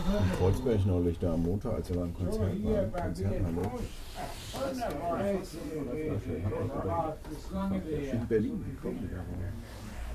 Aus der Serie "Immobilien & Verbrechen". Schnaps, Gespräche und Post vom Investor.
Keywords: Gentrifizierung, St. Pauli, Köhler & von Bargen, NoBNQ - Kein Bernhard Nocht Quartier
Hamburg, Germany, October 2009